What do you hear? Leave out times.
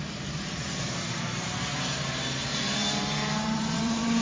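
125 cc two-stroke racing kart engines revving at speed around the circuit, their pitch rising and falling repeatedly.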